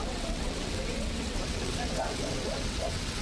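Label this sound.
car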